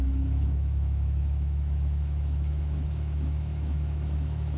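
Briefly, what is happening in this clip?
Engine of a Toyota pickup rock crawler working under load at low speed on a steep rock climb.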